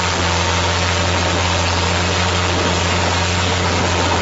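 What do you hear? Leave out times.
Boat engine running steadily at speed, a constant low drone, under an even rush of wind and spray noise.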